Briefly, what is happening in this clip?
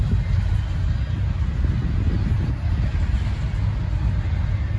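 Freight train cars rolling past on the track: a steady low rumble of wheels on rail.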